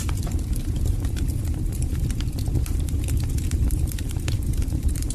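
A steady low rumble with scattered crackles and sharp pops at irregular intervals.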